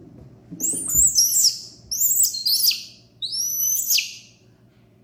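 Baby macaque giving a run of about five high-pitched squeals, each rising then falling in pitch, with a short low thump just after the start.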